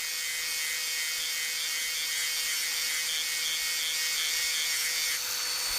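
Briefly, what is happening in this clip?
Angle grinder running with a steady high whine while grinding a small hardened-steel pawl from a Sturmey-Archer three-speed hub to sharpen its worn tip.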